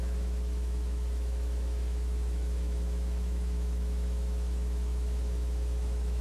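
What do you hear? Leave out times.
Steady low electrical hum with a few fainter steady higher tones over light hiss, unchanging throughout; no singing or piano.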